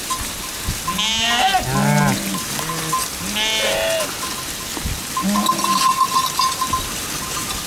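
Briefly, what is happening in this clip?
Flock of sheep bleating.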